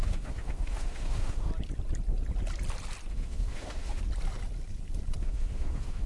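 Wind buffeting a camera microphone: a loud, rough, uneven rumble.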